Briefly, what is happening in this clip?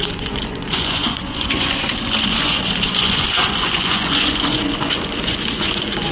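Crinkling and crackling of clear plastic wrapping film as machine-sealed packs of plastic cutlery are handled.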